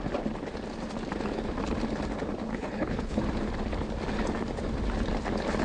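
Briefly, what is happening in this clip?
Mountain bike riding fast over rough ground. Tyres rumble steadily and wind buffets the action camera's microphone, with scattered sharp knocks and rattles from the bike.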